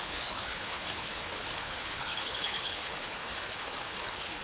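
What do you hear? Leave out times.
Steady rain, an even hiss of falling rain, with a few faint short high chirps now and then.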